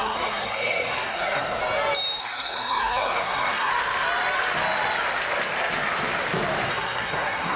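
Basketball game sound on a hardwood court: indistinct players' and crowd voices with the ball bouncing, and a short, high referee's whistle about one and a half seconds in.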